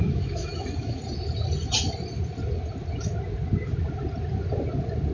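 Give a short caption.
Steady low rumble of a roll-on/roll-off ferry's engines underway, with a faint hum and a few scattered light clicks.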